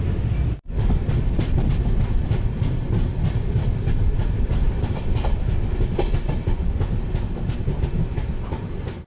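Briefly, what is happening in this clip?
Coaches of the Panvel-Nanded express train running on the track.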